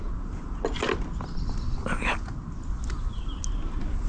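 A few sharp clicks and knocks of small fishing tackle being handled while a float rig is set up, scattered over the first couple of seconds.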